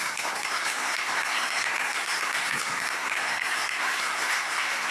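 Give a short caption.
Audience applauding: many hands clapping together.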